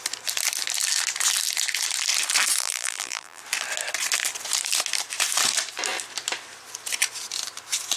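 Foil wrapper of a Pokémon booster pack crinkling and tearing as it is ripped open and the cards are pulled out. It is loudest in the first half, then turns to softer, scattered rustles of the wrapper and cards.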